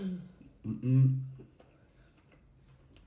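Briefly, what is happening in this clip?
People chewing mouthfuls of arepa.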